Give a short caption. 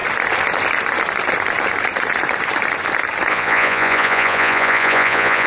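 Steady applause from a crowd, many hands clapping without a break.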